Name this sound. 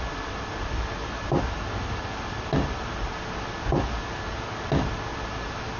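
clicks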